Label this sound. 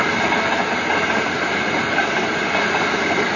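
passenger train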